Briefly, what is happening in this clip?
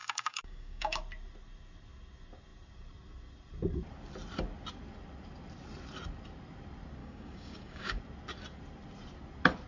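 Kitchen knife chopping sheets of fish cake on a wooden cutting board. A few scattered knocks come first.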